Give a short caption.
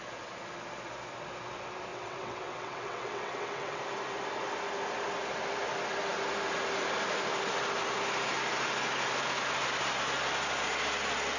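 Loaded Isuzu light truck passing close by.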